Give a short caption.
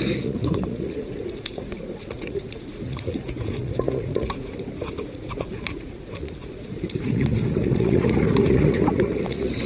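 A scuba diver breathing underwater through a regulator.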